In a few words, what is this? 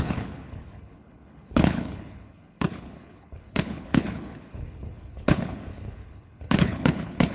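fireworks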